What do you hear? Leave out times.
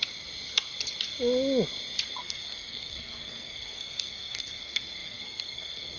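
Steady chorus of night insects trilling at several high pitches.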